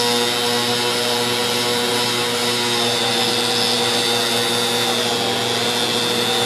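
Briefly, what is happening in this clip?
Rotary tool with a small polishing wheel running steadily at low speed, buffing the clear plastic handle of an S&K screwdriver. Its hum and high whine hold steady, wavering slightly as the wheel is pressed on and eased off. It is kept slow so as not to burn through the plastic.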